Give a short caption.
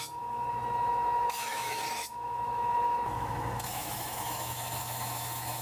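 A motor-driven workshop tool runs with a steady high whine over a rough hissing noise. The sound changes abruptly several times.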